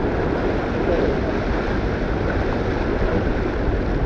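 Wind buffeting the microphone over water rushing along the hull of a sailboat sailing downwind, a steady rushing noise.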